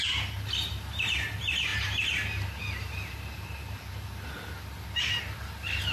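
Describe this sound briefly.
Birds chirping.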